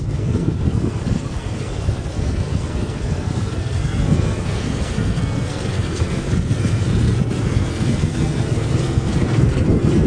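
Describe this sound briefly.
Wind buffeting the microphone of a moving motorcycle, a steady low rumble with the bike's running noise underneath.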